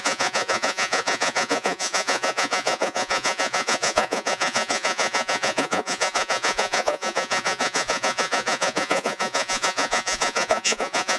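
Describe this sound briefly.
A spirit box sweeping rapidly through radio stations.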